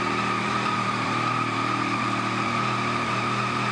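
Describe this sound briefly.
2012 Triumph Street Triple R's 675 cc inline-three idling steadily through an aftermarket exhaust, with a steady high-pitched whine over the engine note.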